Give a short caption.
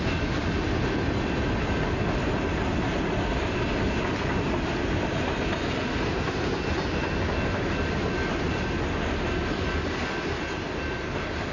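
Freight train rolling past: steel wheels clattering over the rails as boxcars, tank cars and covered hoppers go by, with a steady high-pitched tone over the rumble.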